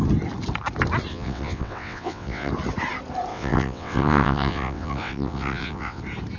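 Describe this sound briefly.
Two leashed dogs playing.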